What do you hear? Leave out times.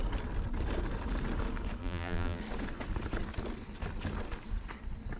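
Hardtail mountain bike ridden down a dirt trail: steady tyre and wind rumble on the microphone, with frequent clatter and knocks from the bike over bumps.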